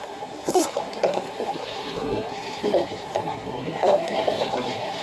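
Small waves lapping and slapping against the hull of a small skiff, with a few sharper slaps.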